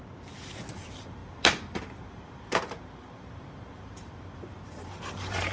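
Cardboard-framed pleated air filters being handled and pushed into an air handler's metal filter rack. There are two sharp knocks about a second apart near the middle, with scraping and rustling before them and again near the end.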